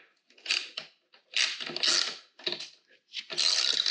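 Socket ratchet wrench clicking in four short spells of strokes, snugging a bolt on a motorcycle's rear brake caliper bracket without yet fully tightening it.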